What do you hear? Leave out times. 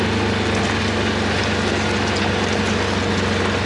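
Engine running steadily at an even speed.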